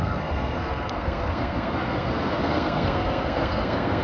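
Steady rushing noise of traffic on a multi-lane highway, heard from high above, with no single vehicle standing out.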